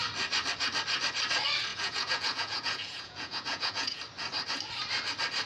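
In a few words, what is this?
file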